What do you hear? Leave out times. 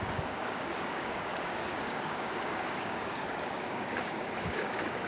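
Water sloshing and gently splashing as a person swims breaststroke through a lake.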